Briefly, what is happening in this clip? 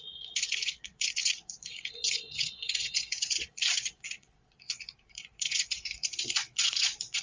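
Thin clear plastic wrapping crinkling and rustling as hands unwrap small acrylic stand and keychain pieces.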